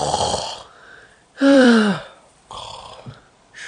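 A person doing a mock snore: a rough breath in, then a loud voiced breath out that falls in pitch, then a softer rough breath.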